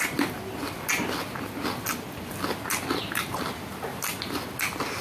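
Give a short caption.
Close-up chewing of rice and cooked duck.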